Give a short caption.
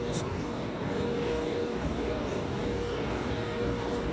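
Steady loud rumble of a Long Island Rail Road train standing at a station platform, with a steady mid-pitched hum running through it that drops out briefly a few times.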